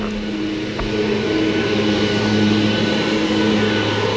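Backpack leaf blower running steadily at high throttle, its engine drone joined by a thin, steady high whine, slowly growing louder.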